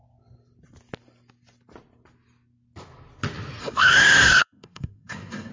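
A teenage boy's loud, high-pitched scream of excitement lasting about half a second, about four seconds in, starting from a rougher shout just before it: a celebration as the last basketball shot goes in. Before it, quiet with one faint sharp knock about a second in.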